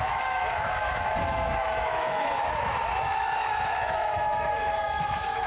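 A group of baseball players shouting and cheering together in the dugout to celebrate a three-run home run, many voices overlapping at a steady, loud level, with a few claps near the end.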